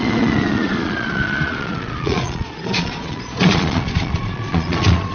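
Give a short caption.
Automated side-loader garbage truck's diesel engine revving up and down in several long swells as it drives the hydraulic arm and packer, growing louder as the truck comes closer. Several sharp metallic bangs and clunks from the arm and carts.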